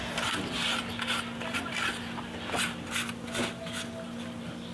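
A brush scrubbing at a pressure washer's plunger pump in short, irregular scraping strokes, thinning out after about four seconds, over a steady low hum.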